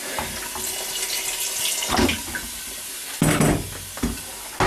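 Kitchen tap running as water is added to a pot of simmering beef, a steady rush for about three seconds. Two loud knocks follow, one about halfway through and one near the end.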